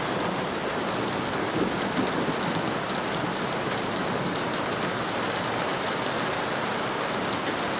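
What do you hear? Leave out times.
Steady rain falling.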